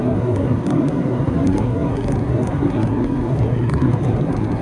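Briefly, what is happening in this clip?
Steady low rumble of a car being driven, heard from inside the cabin.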